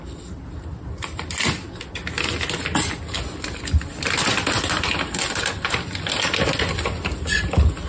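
Plastic bag crinkling and rustling as it is handled, in irregular crackly bursts, with a couple of light knocks on the counter.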